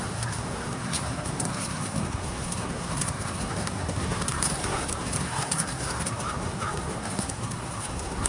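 Hoofbeats of a horse trotting on sand arena footing: a run of soft, irregular clicks and thuds over a steady low rumble.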